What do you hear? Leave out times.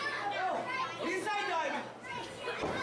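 Ringside crowd with many children shouting and calling out over one another in a hall, voices overlapping throughout.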